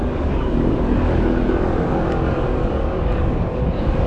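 City road traffic: a steady rumble of vehicle engines and tyres, with a passing vehicle's engine drone that is loudest about a second in.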